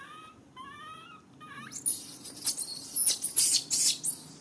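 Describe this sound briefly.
Infant long-tailed macaque crying.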